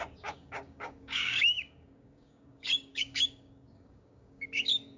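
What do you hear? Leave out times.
Javan myna chattering: rapid runs of dry clicks mixed with short whistled notes that slide up and down, broken by harsh squawks.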